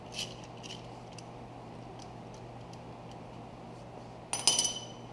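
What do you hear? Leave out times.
Hand tools clicking lightly on metal.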